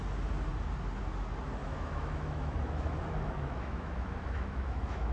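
31¼-inch Casablanca Wailea ceiling fan running: a steady low motor hum under an even rush of air from the blades.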